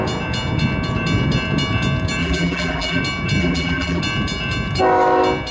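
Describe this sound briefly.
Lead GE C45ACCTE diesel locomotive's air horn sounding a multi-note chord in the grade-crossing pattern: long, long, short, long.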